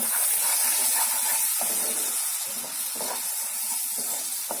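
Spice paste and freshly added whisked yogurt sizzling in hot mustard oil in a pan while a spatula stirs and scrapes it round, the masala being fried down. A steady high hiss with irregular scraping strokes under it, easing slightly toward the end.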